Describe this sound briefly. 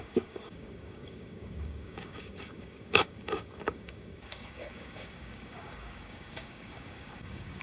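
Large knife jointing a raw whole chicken on a wooden cutting board.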